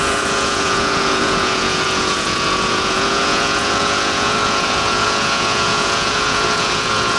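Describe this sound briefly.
Race boat's engine running flat out at high, steady revs under a constant rush of wind and water.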